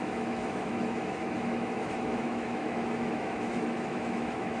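Steady electrical hum and hiss from an idle karaoke amplifier and speakers, with a couple of faint steady tones under it.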